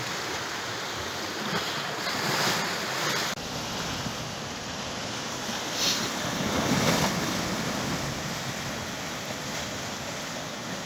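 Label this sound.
sea waves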